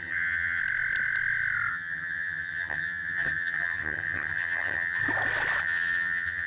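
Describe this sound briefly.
Frogs calling from the pond.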